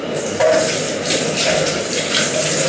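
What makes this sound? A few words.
water tap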